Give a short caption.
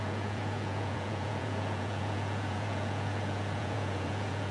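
A button click on a cooker hood's control panel.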